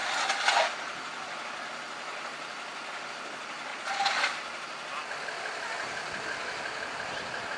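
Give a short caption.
A machine's engine running steadily.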